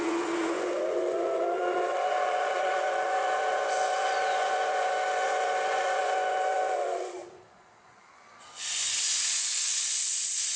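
Steam locomotive C56 160 blowing its whistle: one long chord-like blast of about seven seconds that slides up in pitch as it opens. After a short gap, steam hisses loudly and steadily from the open cylinder drain cocks.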